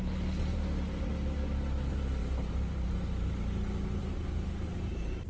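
A motor vehicle's engine running close by: a loud, steady low hum with street noise over it.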